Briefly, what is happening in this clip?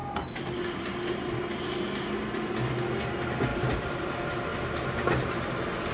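Konica Minolta bizhub colour copier running an enlarged copy job: a steady mechanical whir of scanning and printing.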